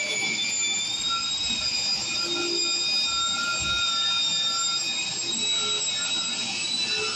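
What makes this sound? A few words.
angle grinder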